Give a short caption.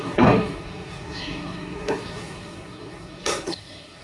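Cookware and dishes being set down and handled on a wooden table.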